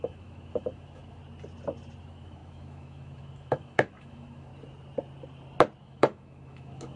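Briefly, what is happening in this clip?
Hammer driving nails into a birdhouse made of old weathered cedar boards.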